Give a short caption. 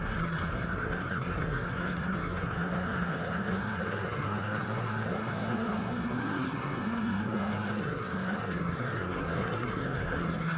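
Dirt-track midget race car's engine heard from on board at racing speed.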